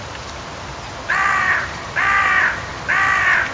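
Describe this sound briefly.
Carrion crows cawing.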